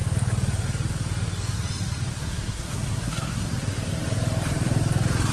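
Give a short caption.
Engine of a passing motor vehicle.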